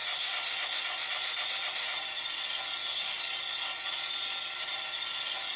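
MTH Climax model logging locomotive's onboard sound system, standing still, giving a steady rasping hiss of steam.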